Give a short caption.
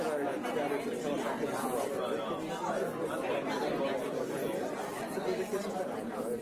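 Many people chatting at once, overlapping conversations with no single voice standing out, running steadily.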